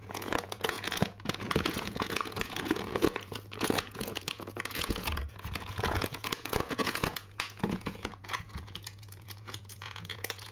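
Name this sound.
plastic packaging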